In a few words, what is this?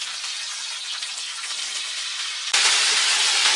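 frying food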